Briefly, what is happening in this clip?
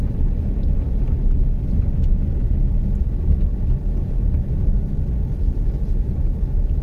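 Haval Jolion driving uphill, heard from inside the cabin: a steady low rumble of engine and road noise, with a couple of faint ticks.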